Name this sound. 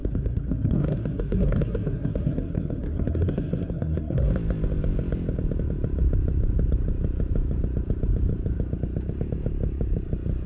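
moped engine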